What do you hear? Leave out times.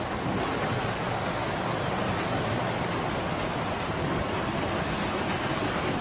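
Several toy electric trains running on three-rail tubular metal track: a steady rolling whir of wheels and motors, with a few short clicks.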